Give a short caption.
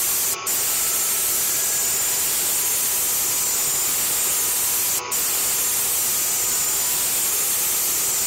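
Loud, steady hiss of static on an off-air analog TV recording.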